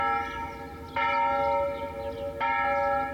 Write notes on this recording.
sound of a distant plane, birds, bells ringing (the church is on the right, on the top of a steep rocky hill)